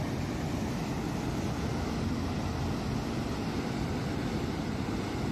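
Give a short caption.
Steady rushing of turbulent white water discharging below a dam barrage.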